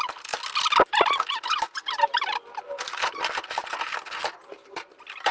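Clear plastic blister packaging crinkling and squeaking as it is gripped, flexed and pulled apart, with many small clicks. The sound is dense for about five seconds, then thins to a few scattered clicks.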